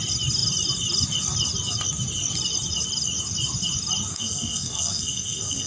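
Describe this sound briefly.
Night chorus of crickets and other insects, several trilling together in fast, even pulses at different high pitches.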